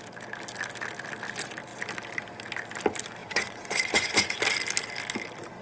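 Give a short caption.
Clinks, taps and knocks of small household objects being handled, scattered and irregular.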